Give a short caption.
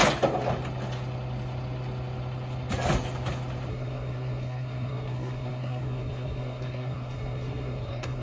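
Mack LR garbage truck idling steadily, with about six loud crashes and clatters as bulky junk such as boxes and plastic lawn chairs is thrown into the Heil 5000 rear loader's hopper.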